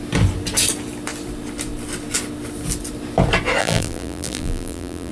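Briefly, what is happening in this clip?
Trading cards being handled and slid into rigid plastic top loaders: scattered light clicks, taps and short scuffs, with a faint steady hum underneath.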